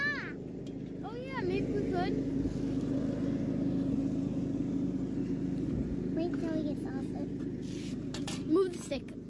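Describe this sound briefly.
An engine runs steadily.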